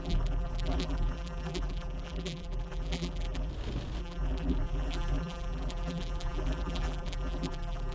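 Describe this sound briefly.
Car running along a road, heard from a windshield-mounted dash cam.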